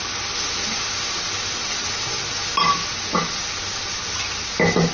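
Fried pointed gourd pieces and sesame paste sizzling steadily in oil and a little water in a steel kadai. A few short clinks of steel utensils come about three seconds in and again near the end.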